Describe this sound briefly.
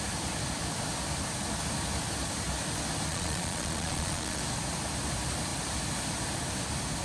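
A large waterfall pouring into its plunge pool: a steady, even rush of falling water that does not change.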